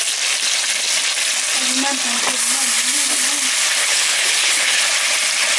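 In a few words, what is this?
frying food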